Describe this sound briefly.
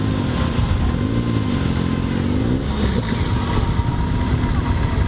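Several high-performance car engines idling and revving as the cars drive off one after another. Their pitch rises and falls in repeated sweeps over a steady engine drone.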